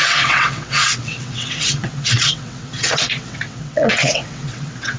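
Plastic smoothing tool scraping excess modeling paste off the top of a plastic stencil: one long scrape at the start, then a few short scrapes.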